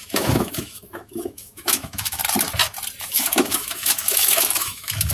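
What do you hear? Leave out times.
Fast-food packaging being handled.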